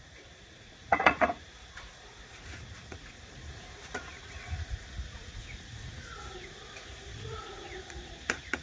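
A metal ladle clinks against an aluminium pot and plate while cooked rice is scooped out. There is a quick cluster of sharp clatter about a second in, then a lighter click midway and two small clicks near the end.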